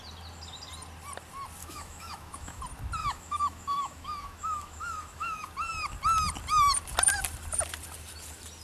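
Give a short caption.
English Shepherd puppy whimpering.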